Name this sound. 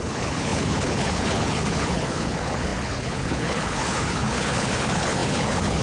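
ocean waves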